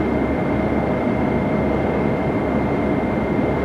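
Fire engine running under way, a steady rumble of engine and road noise with a thin, constant high whine over it.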